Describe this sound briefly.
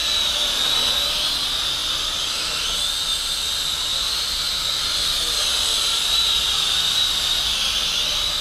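Micro quadcopter's motors whining faintly: a high-pitched whine that wavers up and down in pitch as the throttle changes, over a steady hiss.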